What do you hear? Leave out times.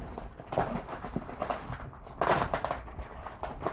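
Plastic bags and paper wrapping crinkling and rustling in irregular crackly bursts as hands rummage through the foam-packed box.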